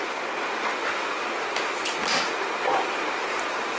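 Hard plastic pieces knocking together: three or four short separate knocks over a faint background hiss, the loudest a little past two seconds in, the next about half a second later.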